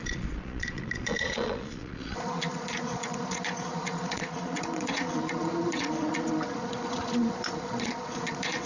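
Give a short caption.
Round die being turned by hand in a die stock to clean up a thread.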